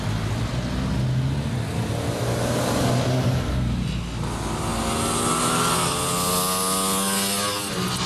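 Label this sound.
car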